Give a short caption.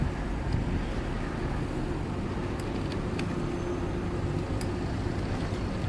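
Road traffic noise heard from a moving bicycle on a cycle path: cars passing on the road alongside, over a steady low rumble.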